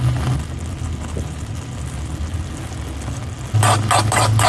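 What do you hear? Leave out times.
Jaggery syrup bubbling gently in a heavy-bottomed kadhai.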